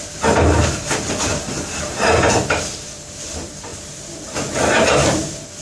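A towel rubbing against the outside of a metal pot lid in a stainless-steel sink: three scrubbing strokes a couple of seconds apart.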